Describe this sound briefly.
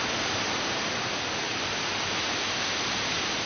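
Heavy wind-driven rain pouring down in a storm, a steady dense hiss.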